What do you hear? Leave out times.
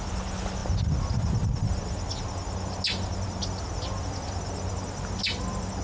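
Steady high trilling of insects.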